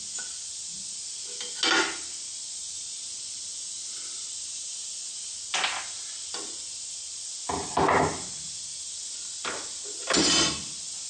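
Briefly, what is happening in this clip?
Metal parts of an old cast-iron garage jack clinking and clanking as they are handled on a workbench. Soft scattered clicks come first.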